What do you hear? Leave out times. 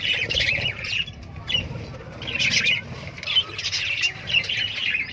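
A flock of budgerigars chattering and warbling together: a dense, continuous twitter of many short calls, mixed with flapping wings.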